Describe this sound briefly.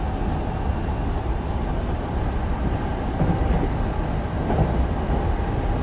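Hankyu 8000 series electric commuter train with Toshiba GTO-VVVF traction control running, heard from inside the car: a steady, loud rumble of wheels on rail.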